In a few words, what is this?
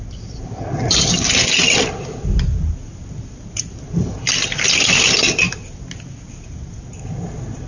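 metal tubes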